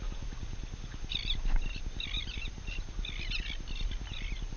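Seabirds calling in repeated chattering bursts over a low rumble, with a single sharp knock a little under two seconds in.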